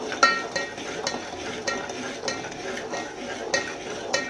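Metal spatula stirring melting sugar and water in a metal pot on a gas stove, scraping and knocking against the pot's sides about once every half second to a second, each knock ringing briefly. The sugar is melting into syrup.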